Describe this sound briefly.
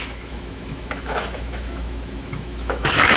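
Kitchen tableware sounds.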